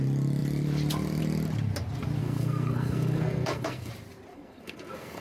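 A motor vehicle engine running close by, its hum steady and then dropping away, fading out about four seconds in. Two sharp clicks come just before it fades.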